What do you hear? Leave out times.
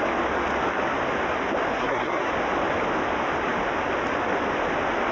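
Small rocky creek running and gurgling steadily over stones.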